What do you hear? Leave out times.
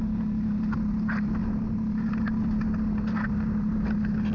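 A small vehicle's engine running at a steady speed with an even hum while it tows an ice-fishing sled across the lake ice on a hitch arm.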